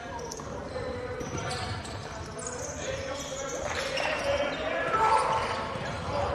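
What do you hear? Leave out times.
A basketball being dribbled on a hardwood court in a large, echoing gym, with players' voices calling out on the court and a few high sneaker squeaks. The sound grows louder as the play goes on.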